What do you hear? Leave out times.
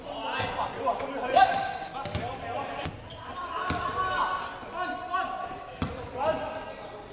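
Players' voices calling out across a large, echoing gymnasium, with a basketball bouncing on the hardwood court in short, sharp knocks.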